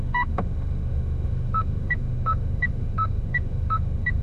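Mitsubishi Xpander's selectable turn-signal indicator sound, setting 2: an even tick-tock in two alternating pitches, about three clicks a second. Before it starts, a short two-tone beep and a click as the setting is changed on the dashboard display, over a low steady hum.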